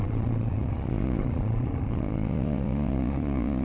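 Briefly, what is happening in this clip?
Dirt bike engine running as it is ridden along a gravel trail, its pitch rising and falling with the throttle and gear changes.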